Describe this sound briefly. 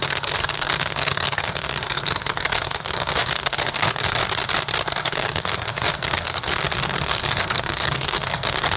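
Snow Cone ground fountain firework spraying sparks with a steady hiss and crackle.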